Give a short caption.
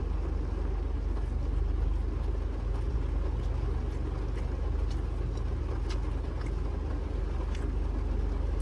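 Steady low hum and hiss of a car cabin, with scattered small clicks throughout.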